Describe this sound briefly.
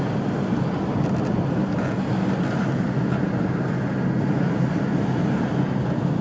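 Steady road and engine noise of a car being driven, heard from inside the car.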